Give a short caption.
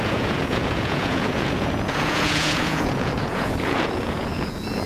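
An FPV drone's electric motors and propellers hum steadily, picked up by its onboard camera, with wind rushing over the microphone.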